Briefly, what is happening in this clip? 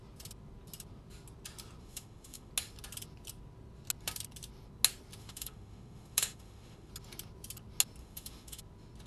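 Torque wrench ratcheting on cylinder-head stud nuts as they are tightened to 40 ft-lb. The clicks come in short, irregular runs, with a few sharper, louder clicks scattered through.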